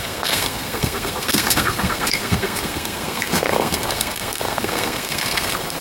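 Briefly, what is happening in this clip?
Irregular sharp scrapes, snaps and crackles as a tinder bundle is lit by hand and catches flame, with a German shepherd moving about close by.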